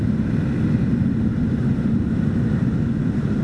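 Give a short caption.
Steady low rumble of many scooter engines idling together, heard through a camera mounted on a stopped scooter.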